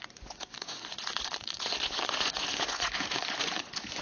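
Foil hockey card pack wrapper crinkling and crackling as gloved hands tear it open, continuous for about four seconds and stopping shortly before the end.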